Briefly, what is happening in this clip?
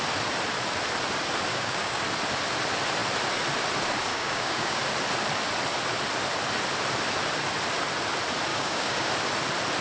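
Waterfall: a steady rush of falling water.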